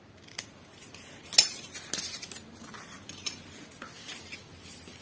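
Scissors snipping through red craft paper: a handful of short, sharp snips and clicks, the loudest about a second in, with softer paper handling sounds in between.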